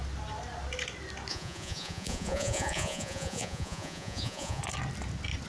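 Low, steady rumble of a wheelchair being pushed along pavement, with faint rattles and one sharp click a little over one and a half seconds in.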